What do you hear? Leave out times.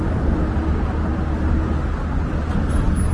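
City street traffic: a heavy vehicle passes close by.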